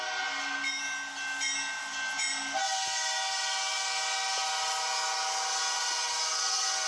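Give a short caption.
Diesel locomotive multi-chime air horn sounding a chord, heard played back through computer speakers.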